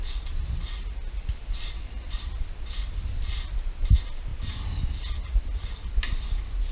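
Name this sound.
ratchet wrench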